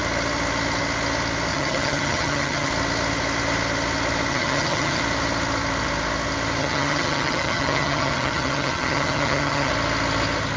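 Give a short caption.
Cat 525 grapple skidder's diesel engine running steadily at idle.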